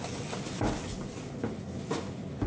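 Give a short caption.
Clear plastic shrink wrap crinkling as it is peeled off a cardboard trading-card box, with scattered taps and knocks from handling the box; a few sharp taps stand out above the rustling.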